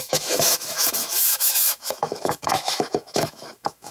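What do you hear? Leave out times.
Paper cups rubbed and scraped against each other by hand in quick, repeated strokes.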